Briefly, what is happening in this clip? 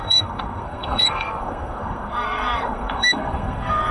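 Drone remote controller beeping its low-battery warning.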